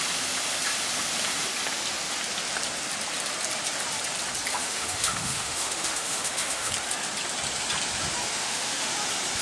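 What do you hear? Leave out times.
Water pouring from a pipe onto a small paddle water wheel and splashing into a pond: a steady, even splashing.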